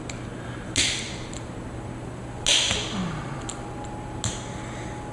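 Sharp metallic clicks of a small screwdriver tip against the steel bolt of an M1 carbine as it is worked against the extractor plunger to free the extractor. Two louder clicks, about a half and two and a half seconds in, among a few fainter ticks.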